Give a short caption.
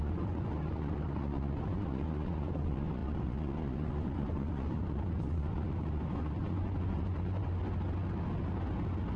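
Steady, loud rumble of a car driving on a freeway, heard from inside the cabin: tyre and road noise, strongest low down.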